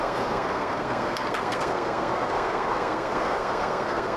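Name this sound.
kitchen noise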